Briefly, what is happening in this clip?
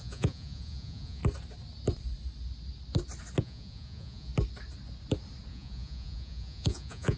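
Football passed back and forth over a long distance and trapped.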